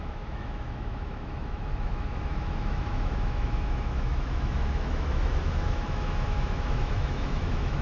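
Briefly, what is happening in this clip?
Car driving through city traffic: steady road noise with a heavy low rumble.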